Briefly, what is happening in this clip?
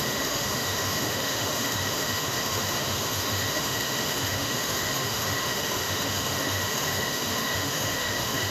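Bowl-lift stand mixer running steadily, its beater working a thick butter-and-sugar vanilla cake batter; the motor gives an even, unchanging whine.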